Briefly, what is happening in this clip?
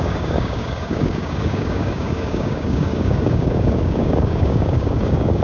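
Kubota M6040 SU tractor's diesel engine running steadily.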